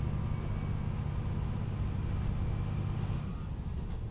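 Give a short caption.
The KiHa 125 railcar's turbocharged Niigata DMF13HZ diesel engine pulls with a steady drone and a high whine.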